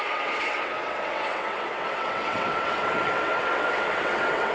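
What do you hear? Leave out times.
Class 232 'Ludmilla' diesel locomotive with its Kolomna 5D49 V16 diesel engine working hard as it pulls a freight train away and nears, with a high whine that rises slowly in pitch. The sound grows steadily louder as the locomotive comes closer.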